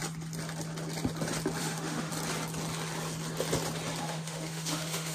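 Steady background hiss with a low hum, and a few faint light taps as a cardboard coffin-shaped doll box is handled.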